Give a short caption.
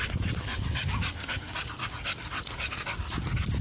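Dog panting as it walks, with many quick, light clicking steps on the road.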